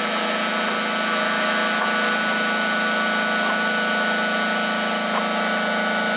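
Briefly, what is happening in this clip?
Ship's deck crane machinery running with a steady engine hum.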